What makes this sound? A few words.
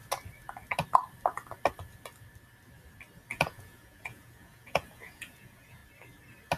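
mouse click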